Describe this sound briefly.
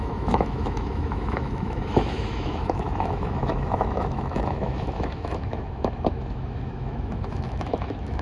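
2004 Chevrolet Avalanche's V8 running as the truck drives slowly across gravel, a low engine rumble with the tyres crunching and popping on loose stones.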